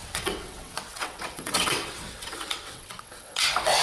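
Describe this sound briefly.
Hand tools and a GFCI outlet with its wires being handled at a plastic electrical box on a wooden wall: irregular clicks, taps and rubbing, with a few sharp knocks.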